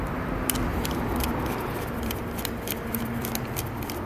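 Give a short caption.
Small metallic clicks and taps of hand work on the injector's mounting bolts, started by hand, over a steady background rumble.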